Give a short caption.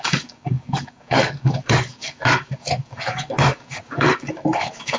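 Cardboard hockey card box being opened and its wrapped card packs handled: irregular bursts of rustling, scraping and crinkling, some short and sharp, others longer.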